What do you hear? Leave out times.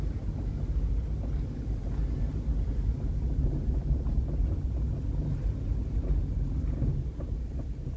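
Wind buffeting the microphone: a steady, gusting low rumble.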